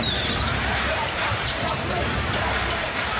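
Basketball game sound in an arena: a steady crowd murmur under the ball being dribbled on the hardwood, with a short high sneaker squeak about half a second in and scattered light clicks.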